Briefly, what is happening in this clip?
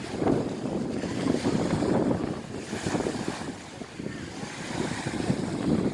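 Bora wind buffeting the microphone in gusts, over waves breaking and washing onto a pebble beach.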